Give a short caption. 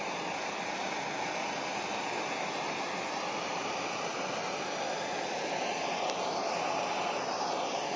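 Handheld gas torch burning with a steady hiss as its blue flame is played over a wooden block, scorching the wood.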